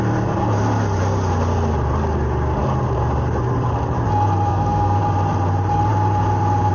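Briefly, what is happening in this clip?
Dirt late model race car's V8 engine heard from inside the cockpit, its revs climbing and dropping back in repeated swells as the throttle is worked, over a steady low drone.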